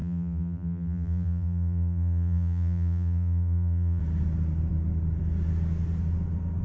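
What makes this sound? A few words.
truck engine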